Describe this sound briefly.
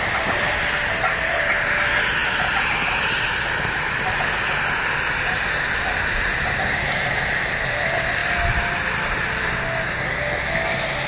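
Tall water jets of an illuminated show fountain hissing and spraying steadily.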